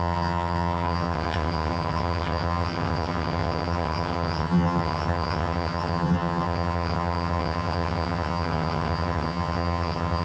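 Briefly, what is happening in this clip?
Crickets chirping steadily in a fast, even high-pitched trill.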